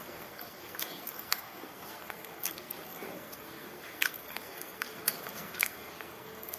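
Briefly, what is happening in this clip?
Close-miked chewing of rice and fish, with irregular wet mouth clicks and smacks, and fingers squishing rice against a banana leaf.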